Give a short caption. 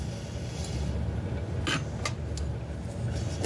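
Kitchen knife dicing tomatoes on a cutting board: irregular taps of the blade against the board, with some scraping, over a low steady hum.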